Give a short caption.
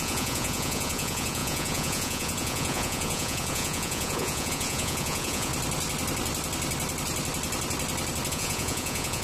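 Engine of a site concrete mixer and lift machine running steadily with a fast, even knocking beat.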